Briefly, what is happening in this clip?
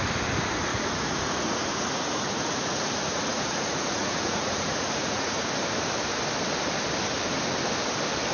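Fast mountain stream rushing over rocks.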